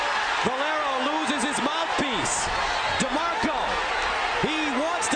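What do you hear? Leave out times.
Arena crowd at a boxing match shouting and cheering, many voices rising and falling over one another, with a few sharp smacks scattered through it.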